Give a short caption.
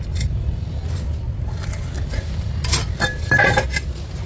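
Light taps and clicks of a steel square and marker on a rusty square steel tube, with a few sharper knocks.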